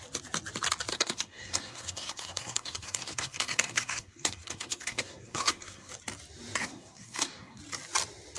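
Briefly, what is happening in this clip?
A trowel scraping and spreading wet cement mortar along the edge of a concrete slab, in a quick run of short, irregular strokes.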